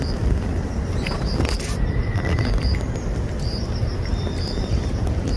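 Insects chirping: short, high chirps, often in pairs, repeating every second or so over a steady low outdoor rumble.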